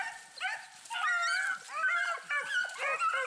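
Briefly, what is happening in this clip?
Hunting hounds baying and yelping in full cry on a hare's trail, several voices overlapping.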